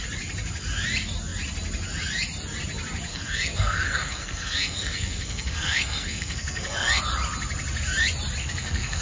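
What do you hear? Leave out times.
Insects calling.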